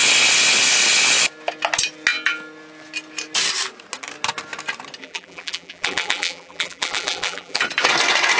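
Craftsman cordless impact driver hammering old bumper bolts out of a Jeep's rear frame rail: a loud, even burst at the start and another near the end. Between them are a short steady motor hum and a quick run of sharp metallic clicks from the tools and loosened hardware.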